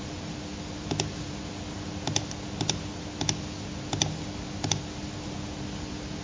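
Computer mouse clicking about six times, each a quick press-and-release pair, over a faint steady hum.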